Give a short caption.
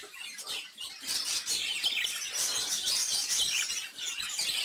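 Budgerigars chattering in a cage: a steady, busy stream of high chirps and warbles.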